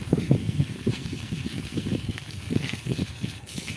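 Water from a garden hose pouring and splashing onto potted plants and soil, over irregular low rumbles of wind on the microphone.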